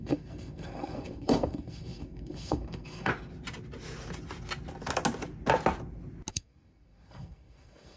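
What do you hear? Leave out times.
A kitchen knife cutting bananas on a wooden cutting board, along with plastic food containers being handled.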